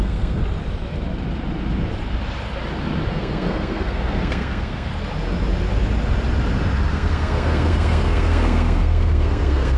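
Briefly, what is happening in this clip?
Road traffic: a motor vehicle passing.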